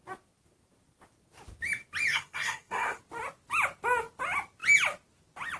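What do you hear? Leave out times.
Very young puppy squealing and whimpering in quick runs of short, high-pitched cries that rise and fall in pitch, with a few short breaks, as it protests at being held on its back and handled.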